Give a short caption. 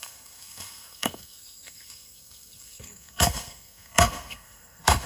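Machete chopping bamboo on a wooden block.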